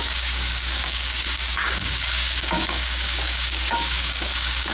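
Chopped onions, garlic and green chilies sizzling steadily in olive oil in a nonstick wok, with the scrape and tap of a plastic spatula stirring them every so often.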